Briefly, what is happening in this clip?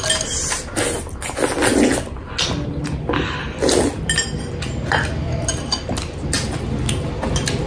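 Metal forks and spoons clinking and scraping against glass bowls of noodle soup during a meal, in short irregular clicks and knocks, with eating sounds in between.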